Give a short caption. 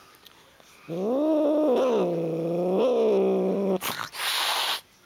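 Angry black-and-white tuxedo cat giving low, wavering warning yowls and hisses.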